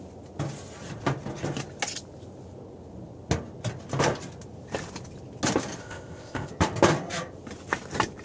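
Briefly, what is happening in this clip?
Split firewood being loaded into a small metal box stove: irregular knocks and clatters of wood against the firebox.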